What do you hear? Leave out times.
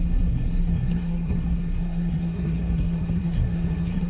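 Articulated truck's diesel engine running steadily while the truck drives slowly, heard inside the cab as a constant low hum and drone.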